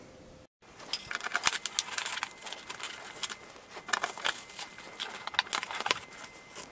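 Bubble wrap and plastic packing tape crinkling and tearing as a parcel is cut open with scissors and the wrapping pulled apart: an irregular run of crackles and rustles starting about half a second in and dying away near the end.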